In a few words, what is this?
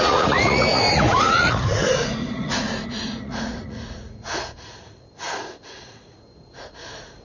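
gasping breath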